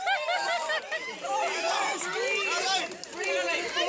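A woman giving a few short, high squeals in the first half second, just after being drenched with ice water. Several people chatter over one another after that.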